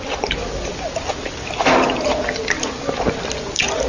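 Close-up wet chewing of soft, sticky fufu with egusi soup, with scattered sharp wet mouth clicks, the sharpest a little past three and a half seconds in.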